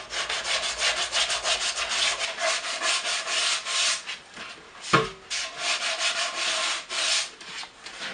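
A gloved hand rubs along the outside of a hooped oak barrel's staves in quick back-and-forth strokes. There is a single knock a little past halfway, as the barrel is shifted on his lap.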